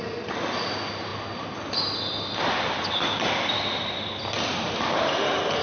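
Badminton doubles rally: several sharp racket strikes on the shuttlecock, a second or more apart, and short high squeaks of shoes on the court, ringing in a large hall.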